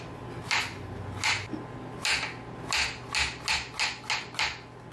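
Kitchen knife chopping yellow squash and courgette into rounds on a cutting board: sharp knocks of the blade on the board, slow at first, then quickening to about three a second in the second half.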